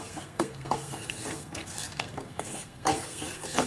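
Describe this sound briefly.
A spoon stirring barley water in a metal pot, scraping and knocking against the pot in irregular strokes.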